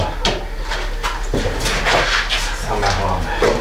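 Scattered knocks and light clatter as a chest freezer is handled and shifted, over a low steady hum.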